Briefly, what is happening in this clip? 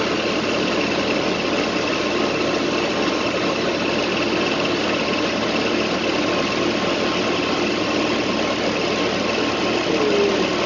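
Steady engine and drive noise of a Votran city transit bus heard inside its passenger cabin, an even drone with a faint steady whine on top.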